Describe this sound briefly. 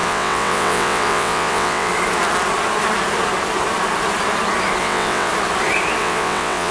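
Steady buzzing hum of a wild honeybee colony at its nest entrance in a tree hollow, with many bees flying in and out: a strong, busy colony.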